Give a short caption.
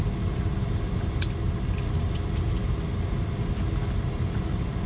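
Steady drone of a car heard from inside its cabin, with a few steady tones in it and scattered light clicks.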